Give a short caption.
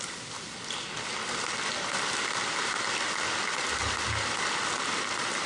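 Audience applauding.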